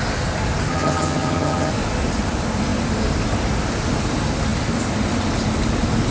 koeln, window, descending thunder & rain - koeln, st. severin, church bell
after a thunderstorm.
recorded june 22nd, 2008.
project: "hasenbrot - a private sound diary"